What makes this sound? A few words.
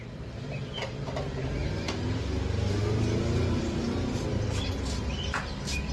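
rumble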